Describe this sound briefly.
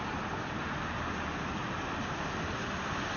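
City buses and traffic driving by.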